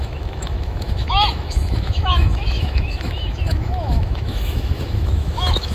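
Shire horse's hoofbeats during a walk-trot dressage test, over a steady low rumble, with short high chirps a few times.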